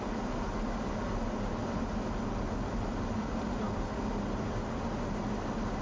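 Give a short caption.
Steady in-cabin noise of a Daihatsu Rocky 4WD driving on a snow-covered road: tyre noise and the engine running at an even speed.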